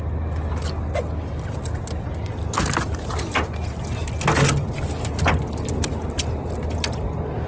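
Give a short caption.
Water pouring and dripping off a cast net as it is hauled up over an aluminium jon boat.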